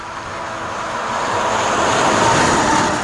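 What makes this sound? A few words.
vehicle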